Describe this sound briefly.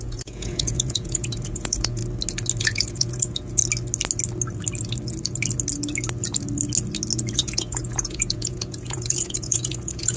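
Small tabletop water fountain trickling: water spills from the bowl beneath the ball and splashes onto the pebbles in many quick, irregular drips and splashes. A faint steady low hum runs underneath.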